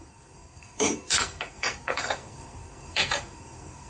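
A wooden spatula knocking and scraping against a stainless-steel stand-mixer bowl as soft butter is scraped off into it: a few sharp taps about a second in, a quick cluster around two seconds, and two more just after three seconds.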